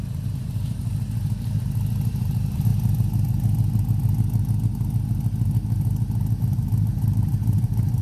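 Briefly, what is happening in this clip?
Chevrolet 6.0-litre V8 with a BTR Stage 3 truck cam idling steadily through headers and a MagnaFlow exhaust.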